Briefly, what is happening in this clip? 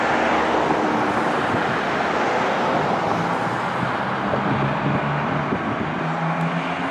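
A fire rescue engine running and revving as it pulls out.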